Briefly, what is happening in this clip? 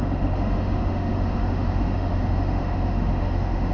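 BMW R1200GS Adventure's boxer-twin engine running steadily at a cruising speed of about 30 mph, heard from on the bike with a constant low rumble of wind and road noise. No revving, gear changes or sudden events.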